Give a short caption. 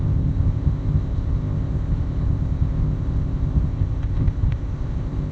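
Steady low rumble of engine and road noise inside the cabin of a moving Toyota car.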